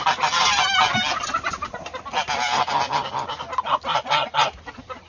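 A flock of farm poultry clamouring, with many short squawks and honking calls overlapping, loud enough to be called noisy. The birds are calling for food while others are being fed.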